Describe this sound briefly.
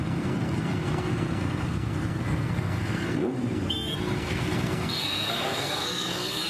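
Sport motorcycle engines revving hard and passing at speed: the pitch drops steeply as each one goes by.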